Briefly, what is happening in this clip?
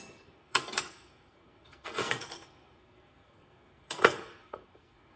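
Metal knocks and clanks of a lathe chuck being worked loose and taken off the spindle nose: single knocks.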